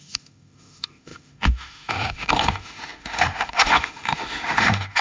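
Knife blade punching into a steel tin can's lid and sawing around it to open the can: a sharp click, a louder one about one and a half seconds in, then a run of short metallic scraping strokes.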